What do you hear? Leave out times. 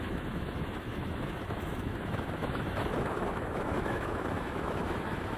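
Wind rushing over the camera's microphone as the paraglider flies, a steady loud buffeting that swells and eases a little.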